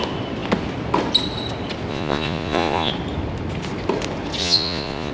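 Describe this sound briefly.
Tennis rally on a hard court.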